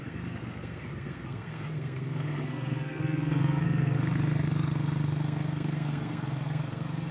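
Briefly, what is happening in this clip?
Diesel light dump truck engine running as the truck approaches and passes, with motorcycle engines passing as well.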